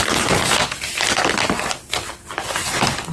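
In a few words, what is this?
packaging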